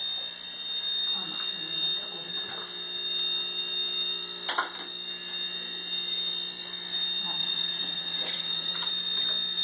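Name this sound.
pouring beans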